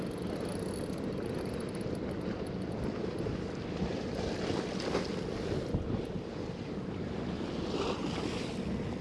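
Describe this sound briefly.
Steady seaside background noise at the water's edge: a low rumble with a faint even hum, broken now and then by light clicks and rustles.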